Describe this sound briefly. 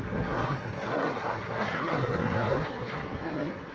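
easyJet Airbus A320-family jet airliner on final approach with its landing gear down, its engines passing overhead as a broad roar over a low rumble.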